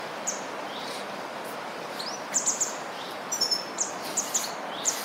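Small birds chirping, short high calls scattered singly and in quick runs of two or three, over a steady even hiss.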